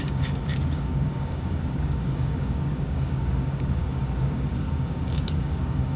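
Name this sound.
machine hum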